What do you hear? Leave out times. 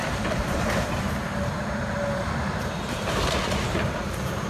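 Excavator engine running steadily under load while the bucket tears into a wooden house, with a steady hum and several crashes and cracks of breaking timber and debris.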